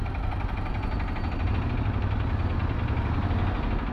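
Ducati Scrambler's air-cooled L-twin engine running steadily at low revs, heard close up with its even, pulsing exhaust note.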